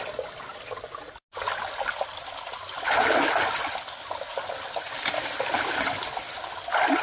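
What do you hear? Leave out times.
Shallow stream water splashing and sloshing in several bursts as a person wades through it and scoops with their hands, over a steady trickle of flowing water.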